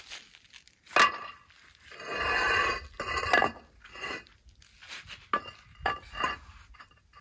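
Pavers being stacked: two sharp, ringing clacks as pavers strike the pile, about half a second in and again midway, with a scraping slide between them, then several lighter clinks near the end.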